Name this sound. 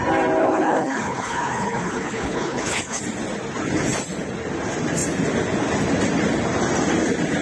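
freight train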